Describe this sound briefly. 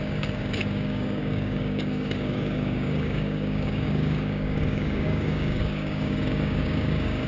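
Small scooter engine idling steadily, with a few short clicks and knocks here and there.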